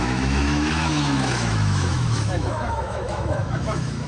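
Motorcycle engine passing close by. Its pitch rises as it approaches and falls as it goes away, fading after a couple of seconds.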